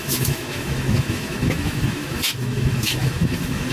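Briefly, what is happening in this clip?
Kitchen work sped up in fast-forward: a low, uneven rumble with about four sharp clicks and clinks of a knife and dishes.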